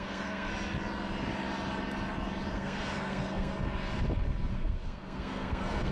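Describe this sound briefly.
Quicksilver MX ultralight's engine and propeller droning in flight overhead, the pitch sliding up and down as it manoeuvres and passes. Several brief low thumps break in.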